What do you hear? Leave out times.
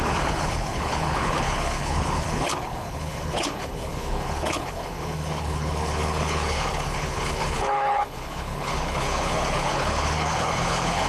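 BAC Mono single-seater's engine running as the car drives, heard through an on-board camera, its note rising and falling with the throttle.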